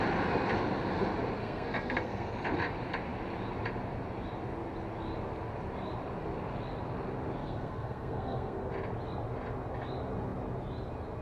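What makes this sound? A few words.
fire truck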